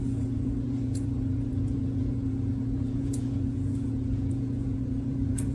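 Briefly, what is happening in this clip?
Steady low electrical hum.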